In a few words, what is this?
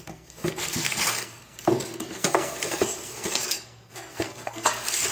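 packaging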